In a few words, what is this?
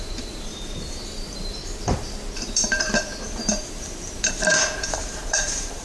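pressure cooker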